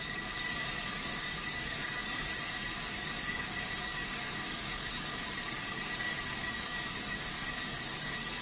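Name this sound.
jet engine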